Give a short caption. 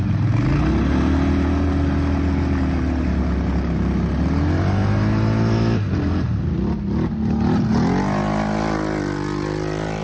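ATV engine revving, its pitch climbing and falling several times.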